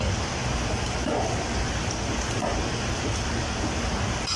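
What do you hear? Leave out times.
Kitchen clatter of cookware and utensils: scattered clinks and knocks.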